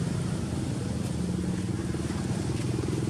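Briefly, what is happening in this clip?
A small engine idling steadily, a low even hum.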